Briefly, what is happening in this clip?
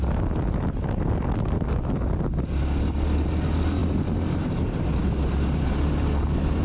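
Honda CT125 Hunter Cub's single-cylinder engine running steadily while being ridden, a low drone under heavy wind rush on the microphone.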